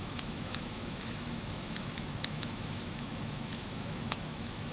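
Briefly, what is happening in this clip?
About fifteen small, sharp clicks at uneven intervals as a hook pick lifts the serrated pin stacks of an American Lock Series 80 padlock held under light tension, over a faint steady hum.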